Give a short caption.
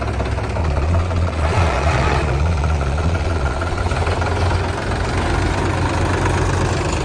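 JCB 3DX backhoe loader's diesel engine running under load as it works its loader bucket, the engine note rising and falling several times.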